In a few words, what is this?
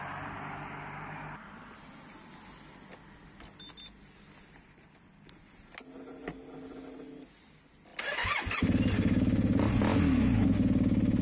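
scooter engine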